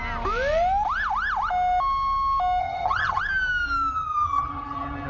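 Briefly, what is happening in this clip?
Several emergency-vehicle sirens sounding at once, with slow rising and falling wails overlapping.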